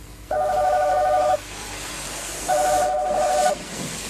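A telephone ringing: two trilling rings of about a second each, a second apart.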